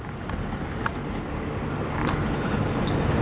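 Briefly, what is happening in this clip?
Vintage 1920s BMT subway train running on elevated track, growing louder as it approaches and passes close by with a steady rumble of wheels on rail.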